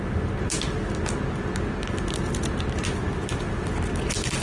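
Light clicks and crinkles of hands handling an iPhone 11 box and its clear plastic shrink-wrap, with a cluster of ticks near the end, over a steady low background hum.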